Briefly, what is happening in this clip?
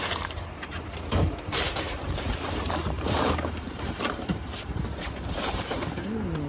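Wind buffeting the microphone as a steady low rumble.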